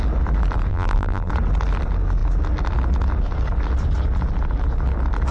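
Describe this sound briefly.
Land Rover Santana Series 3's 2.25-litre diesel engine running under way, heard from inside the cab: a loud, steady low drone with dense, rapid clatter over it.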